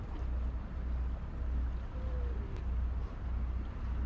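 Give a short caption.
Small car ferry's engine running with a steady, low, pulsing drone under a hiss of wind and water.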